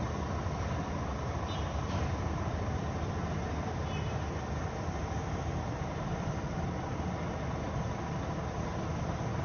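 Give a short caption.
Heavy diesel engine running steadily under a constant hiss.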